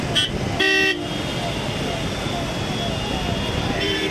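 A vehicle horn toots briefly about a second in, over the steady noise of motorcycles and a car moving in a slow convoy, with people's voices mixed in.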